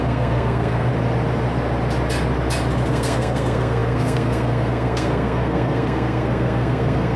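Steady low hum and rumble of a hydraulic elevator car travelling down, heard from inside the cab, with a few faint ticks in the middle.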